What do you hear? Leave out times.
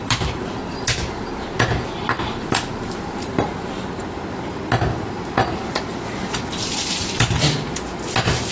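Heavy butcher's cleaver chopping goat meat and bone on a wooden log chopping block.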